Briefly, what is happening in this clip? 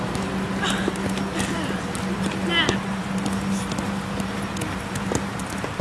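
Footballs being kicked on a dirt pitch, sharp knocks at irregular intervals, with brief distant shouts from players and a coach.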